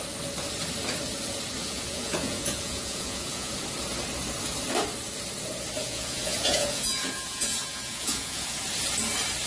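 Vegetables sizzling steadily in hot oil in a pan while a metal spoon stirs them. The spoon clinks against the pan a handful of times, more often in the second half.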